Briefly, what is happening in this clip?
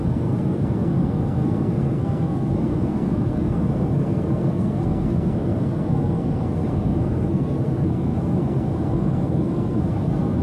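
Airliner cabin noise in cruise flight: a steady low rumble of engines and rushing air, heard from inside the cabin.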